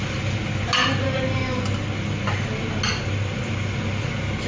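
Metal ladle and dishes clinking while porridge is served from a stainless steel pot into a ceramic bowl: three sharp clinks, the first right at the start, one about a second in and one about three seconds in, over a steady low hum.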